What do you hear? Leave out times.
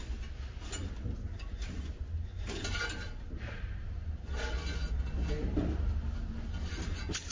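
Irregular scrapes and clicks as an old clutch cable is worked out of its guide tube under a Ferrari 308 GTS, over a steady low rumble.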